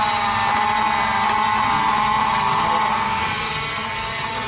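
Battery-powered toy dart blaster's flywheel motor whirring: a steady electric hum that fades toward the end.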